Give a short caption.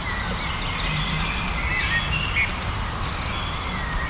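Outdoor woodland ambience: small birds chirp and sing in many short, quick calls over a steady low background rumble.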